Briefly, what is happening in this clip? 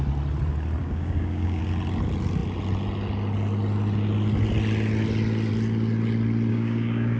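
Inboard engine of a Chris-Craft barrel back mahogany runabout running under way at a steady pitch, with water rushing along the hull.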